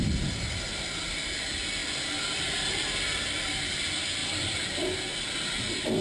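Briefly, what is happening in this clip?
A steady hiss.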